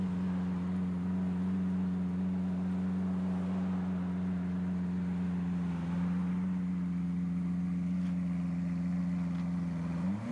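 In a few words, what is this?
car engine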